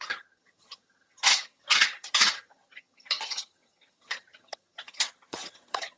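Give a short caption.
German Shepherd dog chewing raw chicken on the bone.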